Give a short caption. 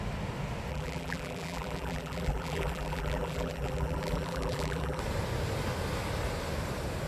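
Typhoon-swell surf breaking and washing up a sand beach, a continuous rush of white water, with wind buffeting the microphone in a low, gusty rumble.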